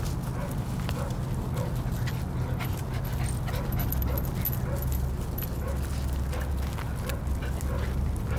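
Young puppies whimpering with short, repeated whines as they play, over light scuffling and a few sharp clicks on gravel, the loudest about halfway.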